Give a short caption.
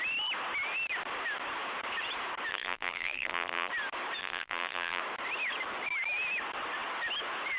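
Bald eagles calling on the nest: a string of short, high, wavering chirps, repeated with short gaps, over a steady background hiss.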